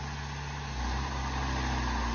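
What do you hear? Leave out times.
Heavy diesel engine of earthmoving machinery running steadily under load, its pitch dipping and recovering several times.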